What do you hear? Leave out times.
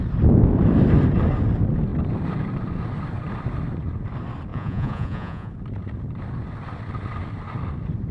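Wind buffeting a handheld action camera's microphone during a downhill ski run, over the hiss of skis sliding on snow.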